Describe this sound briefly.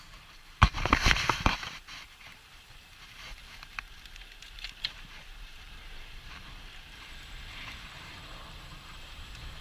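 Wind buffeting the microphone and a steady rumble from a road bike coasting fast downhill.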